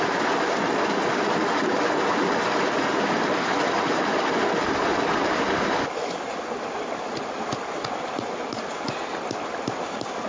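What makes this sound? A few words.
river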